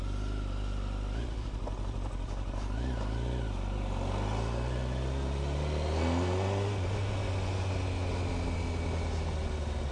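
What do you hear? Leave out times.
Motorcycle engine running on the move.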